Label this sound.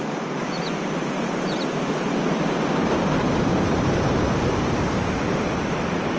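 ocean surf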